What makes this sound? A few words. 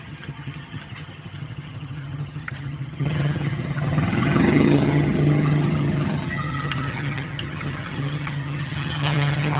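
motorcycle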